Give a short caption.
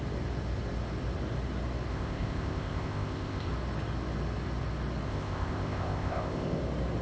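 Propeller aircraft engine running at low power during taxi, heard from inside the cabin.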